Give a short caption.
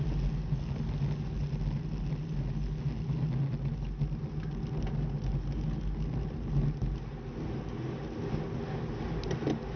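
Steady wind and tyre noise on a bike-mounted camera's microphone while riding a road bike at about 40–45 km/h in a racing bunch.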